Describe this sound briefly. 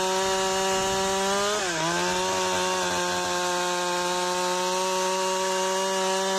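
Large two-stroke chainsaw at full throttle ripping a log lengthwise into planks along the grain.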